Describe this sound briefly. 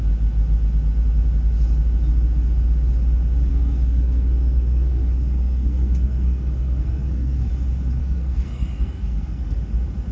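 Low rumble and hum inside the cabin of a Southwest Boeing 737-700 being pushed back.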